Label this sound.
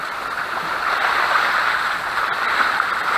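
waves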